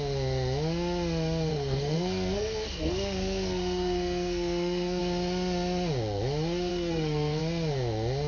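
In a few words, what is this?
chainsaw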